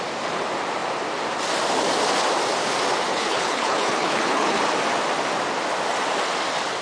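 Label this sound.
ocean waves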